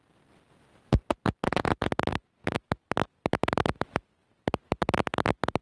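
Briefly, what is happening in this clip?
Harsh rushing and scraping noise on the microphone, coming in loud stretches that repeatedly cut out abruptly to dead silence and back.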